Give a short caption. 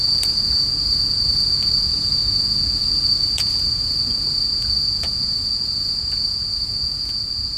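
Crickets trilling in one steady, high, unbroken chorus, with a few sharp pops from the wood campfire.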